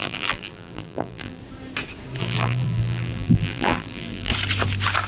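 Paper pages of a printed catalogue rustling and booklets being handled in a plastic storage box, with a run of light rustles and sharp clicks, the loudest about three and a half seconds in. A low steady hum comes in twice.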